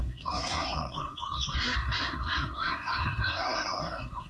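A yard flock of chickens and ducks calling: a run of short, overlapping clucks, cheeps and honk-like calls.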